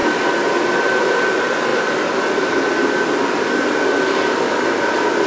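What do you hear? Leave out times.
Electric blower fan of an inflatable Christmas train decoration running steadily: an even whir with a constant hum and a few faint ticks.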